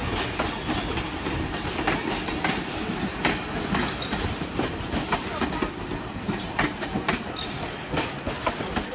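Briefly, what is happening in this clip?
Train carriages rolling slowly past close by, steel wheels clicking irregularly over rail joints over a steady low rumble, with a brief wheel squeal now and then.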